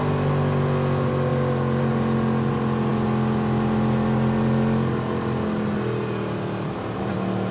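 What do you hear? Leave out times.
Yamaha MT-10's crossplane inline-four running steadily under way, its note rising and falling gently with the throttle.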